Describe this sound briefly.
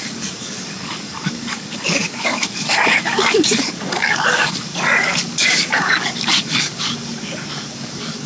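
Dogs barking and growling at play: two flurries of short barks with a lull between them, after a quiet start.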